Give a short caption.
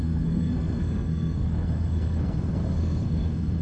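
A model aeroplane's motor and propeller running close to the microphone while the model moves along the ground, a steady drone with a high whine.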